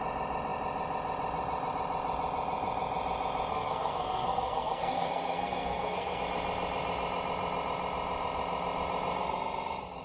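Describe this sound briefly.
Diesel engine sound from a radio-controlled MAN truck's sound module, running steadily with small rises and falls in revs as the truck pulls a loaded tipper trailer.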